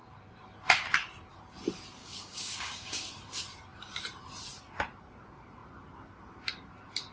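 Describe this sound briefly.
Desk handling noises.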